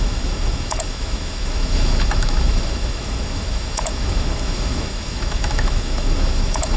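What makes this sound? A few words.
computer mouse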